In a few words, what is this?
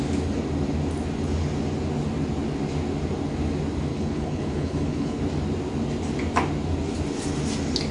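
straw blowing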